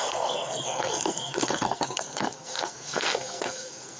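A few irregular light knocks and scuffs, about seven across the few seconds, as a handheld camera is tilted down and rubber-soled shoes shift on a concrete pad. Faint bird chirps early on.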